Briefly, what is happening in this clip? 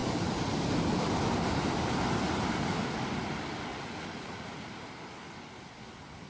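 Ocean wave breaking on a sandy beach.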